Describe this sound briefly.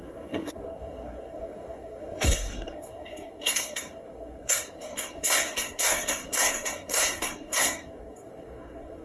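A few faint clicks of screwdriver work on a pump-up air rifle's action.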